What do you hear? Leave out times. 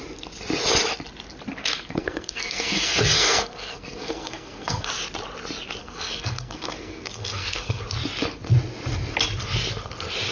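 Close-miked eating sounds: spicy beef-rib soup and noodles taken from a spoon, and grilled chicken-and-green-onion skewer meat bitten and chewed, with many small wet mouth clicks.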